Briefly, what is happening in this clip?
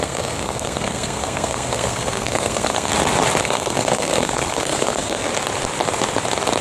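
Steady rainfall, an even hiss with many separate drops ticking sharply.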